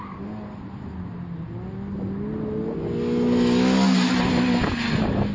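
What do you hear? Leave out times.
Autocross cars driven hard through a cone course.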